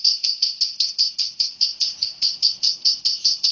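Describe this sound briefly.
A lovebird's long 'ngekek' chatter.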